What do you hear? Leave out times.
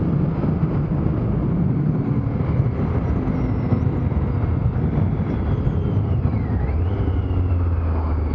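A 2010 Triumph Street Triple R's 675 cc inline three-cylinder engine heard while riding, with wind and road noise.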